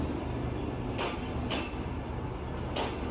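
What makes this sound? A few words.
train wheels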